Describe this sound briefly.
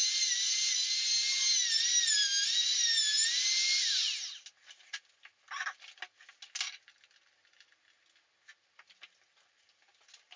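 Compact trim router with a small single-flute bit routing F-holes through a guitar top along a template, its high whine dipping and wavering in pitch as it cuts.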